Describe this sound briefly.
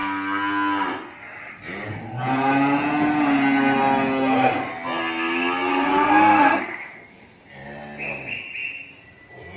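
Cattle mooing repeatedly: about eight long calls one after another.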